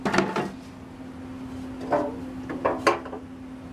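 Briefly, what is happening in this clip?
Metal solvent cans being set back down and shuffled into place on a concrete pedestal: about ten irregular clanks and knocks, over a steady low hum.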